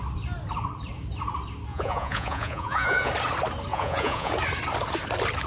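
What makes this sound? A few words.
water splashing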